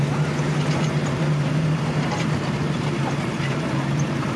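Straight-six engine of a WWII GMC CCKW 2½-ton 6×6 army truck running steadily as the truck drives past.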